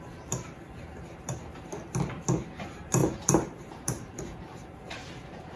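Cookie dough being kneaded by hand in a glass mixing bowl: a string of soft, irregular knocks and squishes as the hands press the dough and bump the bowl, about one every half second.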